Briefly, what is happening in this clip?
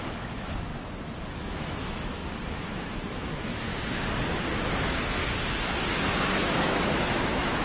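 Sea surf breaking on the beach at high tide, mixed with strong wind buffeting the microphone, swelling and easing in slow surges.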